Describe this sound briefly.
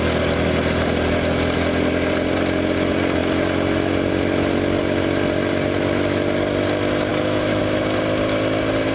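Junior sprint car's engine running hard at high revs, heard from on board, its pitch sagging and climbing again with the laps.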